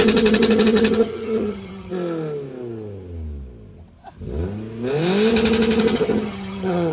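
Car engine free-revved twice while parked. Each time the pitch climbs fast, holds high for about a second and a half, then falls back slowly toward idle.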